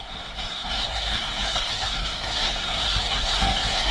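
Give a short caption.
Motorcycle cruising at highway speed: steady engine and road noise with wind rumbling on the microphone.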